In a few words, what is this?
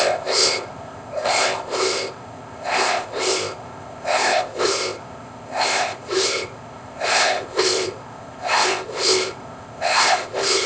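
belt sander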